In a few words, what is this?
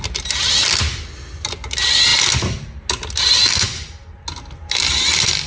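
cordless drill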